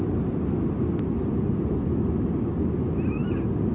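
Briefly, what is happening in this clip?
Airliner cabin noise: a steady low rush of engines and airflow.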